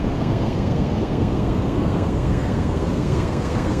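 Surf breaking and washing over flat shoreline rocks, a steady rush of sea with wind buffeting the microphone.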